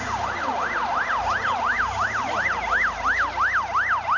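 Emergency vehicle siren sounding a fast yelp, its pitch sweeping up and down about three to four times a second and growing slightly louder.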